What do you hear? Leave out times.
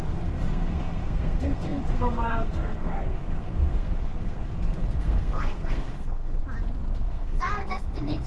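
Motorhome engine and road noise heard inside the cab while driving: a steady low drone.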